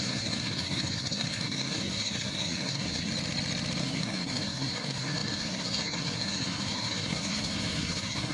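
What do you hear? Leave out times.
Yanmar hand tractor's single-cylinder diesel engine running steadily under load, pulling a plow through paddy mud.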